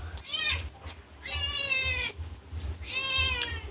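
A cat meowing three times: a short call, then two longer ones, each falling slightly in pitch.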